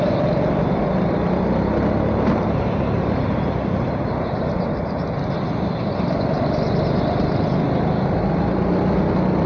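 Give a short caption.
Go-kart engine running hard, heard from on board, its pitch rising and falling a little through the corners.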